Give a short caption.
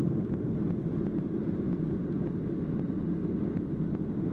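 Steady low rumble of jet engines and rushing air, heard inside the passenger cabin of a Boeing 737 airliner in flight.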